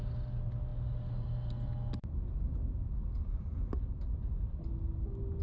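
Steady running noise inside a JR Kyushu 787 series electric train car, a continuous rumble and hum. It cuts out for a moment a little over one and a half seconds in, then carries on.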